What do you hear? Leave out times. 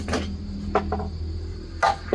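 A blade chopping bamboo.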